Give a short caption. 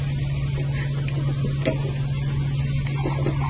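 A small Phillips screwdriver working machine screws into a brass Kirk key lock, giving a few sharp metallic clicks.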